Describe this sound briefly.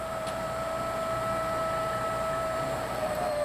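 Hydraulic pump of an enclosed car-transport trailer's rear door and liftgate running. A few short bursts of whine come first.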